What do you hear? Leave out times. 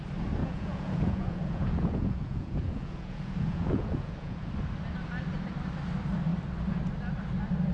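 A river tour boat's engine runs steadily as a continuous low drone, with wind buffeting the microphone on the open deck.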